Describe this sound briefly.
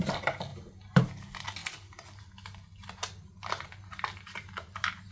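Small toy pieces handled close to the microphone: a small plastic box and a printed card being picked up and moved, giving rustling and crinkling with sharp plastic clicks and taps.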